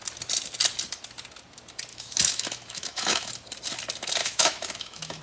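Baseball card pack wrapper being torn open and crinkled: an irregular run of sharp crackles and rustles.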